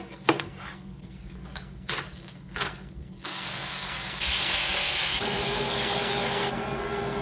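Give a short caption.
Kitchen sounds.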